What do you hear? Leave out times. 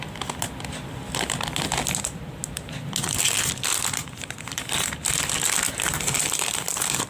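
Clear plastic bags crinkling in several bursts as metal fishing jigs are handled and slid out of their packaging.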